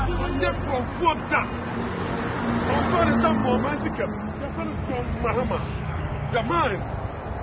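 Speech, not picked up as words, over steady low road-traffic noise.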